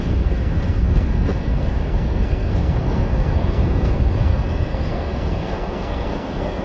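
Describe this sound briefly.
Union Pacific manifest freight train rolling past, a steady rumble of wheels on rail.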